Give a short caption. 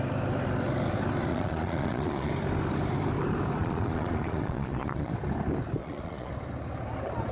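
Mahindra tractor's diesel engine running steadily under heavy load, labouring to tow a loaded trolley through soft, muddy ground and up a slope.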